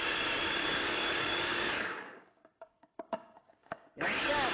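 Hamilton Beach food processor pulsed to chop cauliflower into rice. The motor and blade run with a steady whine, cut off about two seconds in and wind down, a few light clicks follow, and a short second pulse spins up near the end.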